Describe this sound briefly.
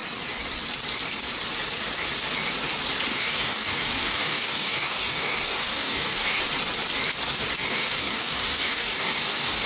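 Rain falling, an even crackling hiss of many small drop ticks that fades in gradually from silence.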